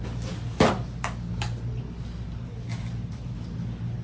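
Small objects set down and handled on a hard countertop: one sharp click about a second in, then a few lighter taps, over a steady low hum.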